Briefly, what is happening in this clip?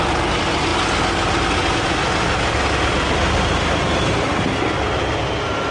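Tatra 8x8 trial truck's diesel engine running as it works over rocky ground.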